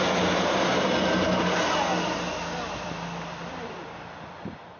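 Class 158 Express Sprinter diesel multiple unit passing, its diesel engines giving a steady low drone over the running noise. The sound fades away steadily from about one and a half seconds in as the train draws off.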